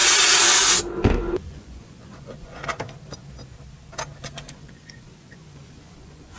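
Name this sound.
sandblaster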